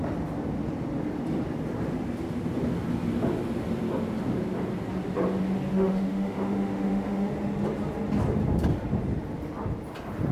train station.
changing from stansted express to the london tube.
recorded july 18, 2008.
London Borough of Haringey, London, UK